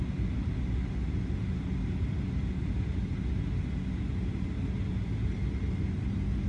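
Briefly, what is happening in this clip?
Steady cabin noise inside a Boeing 737-800: its CFM56-7B engines and the airflow giving a constant low rumble, with a faint steady whine above it.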